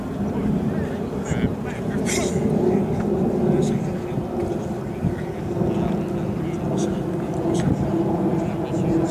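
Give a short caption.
Steady low outdoor background rumble.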